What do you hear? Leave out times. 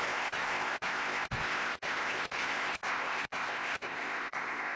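Conference audience applauding steadily.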